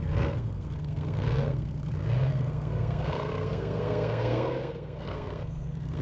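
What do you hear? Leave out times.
Formula Offroad buggy engines revving hard in repeated rising and falling bursts as the cars claw up steep dirt slopes, over a steady low engine drone.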